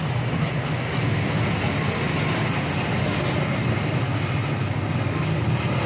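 Electric arc welding on a steel exhaust pipe: a steady sizzling hiss from the arc over a low hum.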